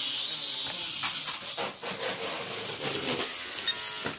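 Syma X5HW toy quadcopter's four small brushed motors and propellers whining. The pitch jumps up at the start as it throttles up, then wavers. A run of sharp clicks and knocks comes in the second half, and the whine cuts off suddenly near the end.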